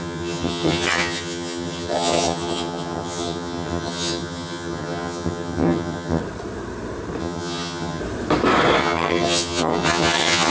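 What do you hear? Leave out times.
A toddler's hands handling and bending stiff cardboard building-idea cards.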